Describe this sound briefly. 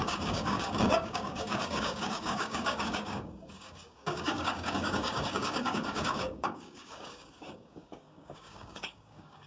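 Metal file rasping over lead body solder on a steel car body panel, shaving the lead down smooth. Long runs of rapid strokes stop briefly several times.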